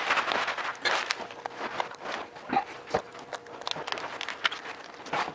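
Vinyl wrap film being handled and worked over a plastic grille: irregular rustling and crackling with scattered sharp clicks and taps.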